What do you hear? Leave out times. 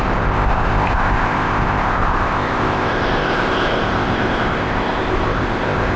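Road traffic on a busy city street.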